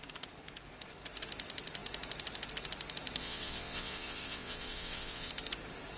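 Main buttons of a Dream Machines DM6 Holey S gaming mouse, fitted with Huano switches, clicked rapidly over and over in several quick runs with short pauses between them. The switches are slightly stiffer than the usual Omrons, with a sharp, crisp click.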